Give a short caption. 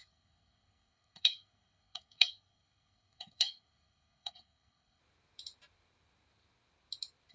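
Computer mouse button clicking, about fifteen short, sharp clicks, some single and some in quick pairs, as edges are picked one at a time.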